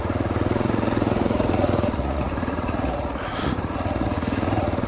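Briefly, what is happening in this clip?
Honda XR650R's single-cylinder four-stroke engine running steadily under way on a dirt trail.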